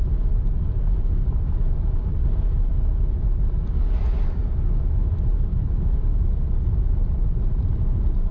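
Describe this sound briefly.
Steady low rumble of a car's engine and tyres on the road, heard from inside the moving car.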